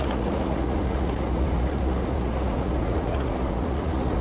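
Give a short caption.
Steady rumbling ride noise of a bicycle rolling over brick paving, with occasional short knocks from bumps in the path.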